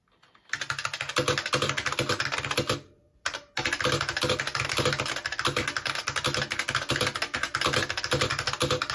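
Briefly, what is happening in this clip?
Fast, continuous typing on an F77 Model F keyboard with buckling-spring keys.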